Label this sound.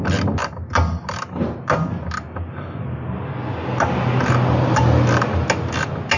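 ratchet wrench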